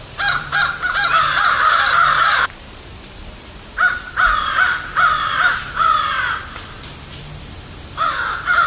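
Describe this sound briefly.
Animal calls.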